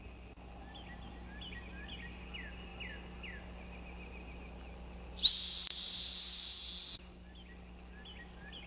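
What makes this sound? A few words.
whistle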